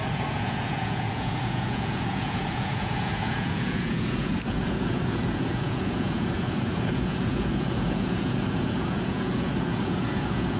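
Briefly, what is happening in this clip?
Vehicle engine and road noise heard from inside the cabin as it moves slowly: a steady low rumble.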